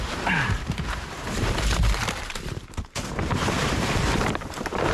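Frozen milled pine boards being broken loose from ice: a run of irregular knocks, with a heavy low thump about two seconds in.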